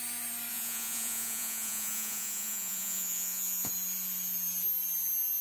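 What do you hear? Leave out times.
Washing machine universal motor spinning at very high speed under a TDA1085C tachogenerator speed controller, a loud whine that slowly falls in pitch.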